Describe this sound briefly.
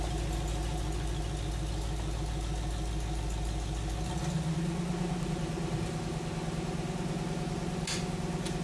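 1955 Chevrolet pickup's engine idling steadily after a hot-day cold start.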